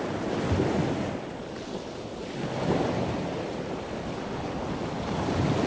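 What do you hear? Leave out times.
Ocean surf with waves breaking and washing in one after another.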